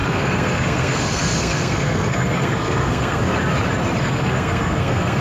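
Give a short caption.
Outdoor background noise.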